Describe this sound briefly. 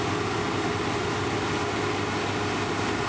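New Holland FX450 self-propelled forage harvester running under load, chopping wholecrop silage and blowing it through the spout into a trailer, together with the engine of the tractor hauling the trailer alongside. A steady, loud machinery noise.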